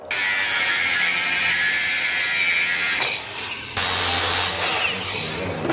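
A hand-held power tool cutting or grinding metal, starting suddenly and running about three seconds, then a short break and a second, shorter run before it goes on more quietly.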